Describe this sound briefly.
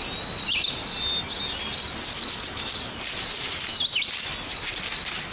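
Woodland ambience: an insect chirping in a rapid, even high pulse, a couple of brief bird chirps, and faint scattered ticks over a soft background hiss.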